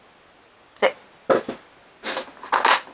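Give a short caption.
Tabletop handling noises: a few short clicks and rustles.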